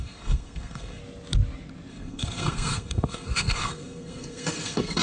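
Handling noise in a fishing boat: three heavy thumps in the first second and a half, then scattered knocks and scrapes.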